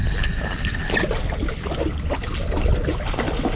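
Wind rumbling on the microphone while a fishing rod is cast, with a thin whine for about the first second as line pays out, ending in a sharp click, then small reel and handling clicks.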